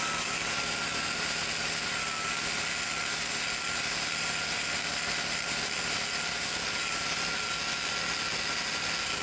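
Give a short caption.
Die grinder with a double cross-cut carbide burr cutting metal in the exhaust bowl of a small-block Chevy cylinder head.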